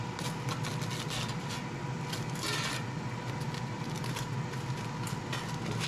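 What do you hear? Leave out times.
Ninja dual-drawer air fryer running with a steady fan hum, overlaid by scattered light scrapes and taps of a silicone spatula against the metal basket as potato cakes are flipped.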